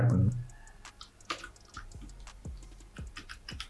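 Computer keyboard keystrokes: faint, irregular key clicks, a few a second, as code is typed. A single spoken word comes right at the start.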